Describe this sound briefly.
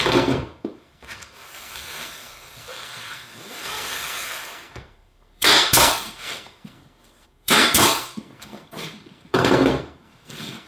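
Pneumatic 18-gauge brad nailer firing nails into an MDF mat and plywood backing.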